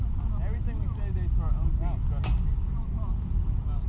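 Distant voices of players calling and chattering across a baseball field over a low outdoor rumble, with a single sharp crack about two and a half seconds in.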